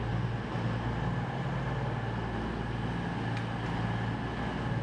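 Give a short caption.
Class 222 Meridian diesel multiple unit running at the platform: a loud, steady low engine hum from its underfloor diesel engines.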